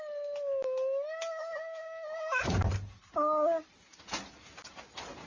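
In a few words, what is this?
cat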